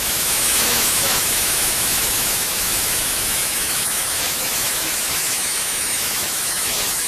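Steady, loud static hiss like white noise, starting and cutting off abruptly, with a faint high whistle coming and going in it.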